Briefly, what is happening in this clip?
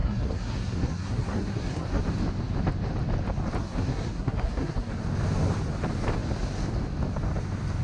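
Wind buffeting the microphone and water rushing and splashing along the hull of a lobster boat running through rough seas, over a steady low drone from the boat.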